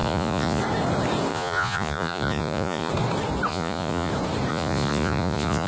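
Sandgrouse calling with short, faint rising notes, a quick cluster about two seconds in and single notes later, over a steady background hiss.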